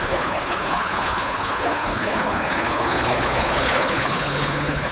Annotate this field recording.
Passing cars and small car crash.